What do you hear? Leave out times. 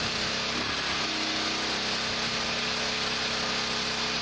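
A small gasoline engine running steadily at a constant speed, an even droning hum.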